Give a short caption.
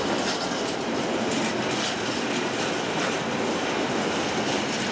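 Empty intermodal container flat wagons of a freight train rolling past at low speed, their wheels clattering steadily over rail joints and pointwork.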